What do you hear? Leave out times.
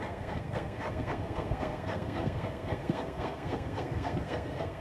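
Passenger coaches behind a steam locomotive running on the line, heard from an open carriage window.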